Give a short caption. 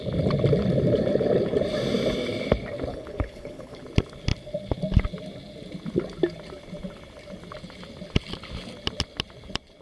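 Scuba regulator breathing underwater.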